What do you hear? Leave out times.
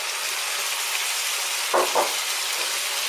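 Chicken livers frying in butter with chopped onion, a steady sizzle in the pan, stirred with a wooden spoon.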